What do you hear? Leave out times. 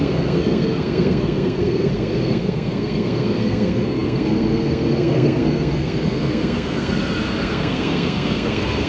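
Jet aircraft engines rumbling steadily in the air, with a thin high whine held throughout.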